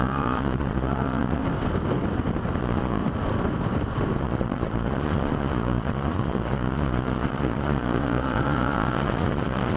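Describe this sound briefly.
Car engine running hard on a fast drive, its pitch climbing in short rises several times as it accelerates, under a heavy rumble of wind and road noise on an exterior-mounted camera.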